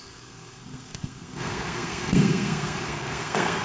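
Handling noise from a handheld microphone being put down on an organ console: a few small clicks, then one sharp thump with a short low ring a little over two seconds in, and a softer knock near the end.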